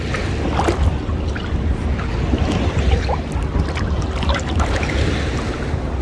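Shallow sea water lapping and splashing around bare feet wading through small waves at the shoreline, with a steady low rumble beneath.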